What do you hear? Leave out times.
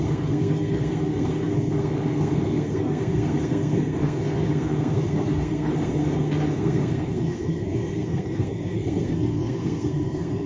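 Candy front-loading washing machine running its rinse: a steady low hum with a rush of water through it.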